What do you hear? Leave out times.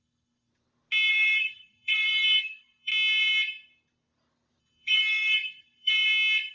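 Photoelectric smoke alarm sounding in the temporal-three fire pattern: three high-pitched beeps, a pause.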